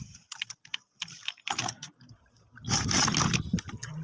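Scattered light clicks and knocks from handling the squid and fish catch in a plastic tub, with a louder stretch of handling noise about two and a half seconds in.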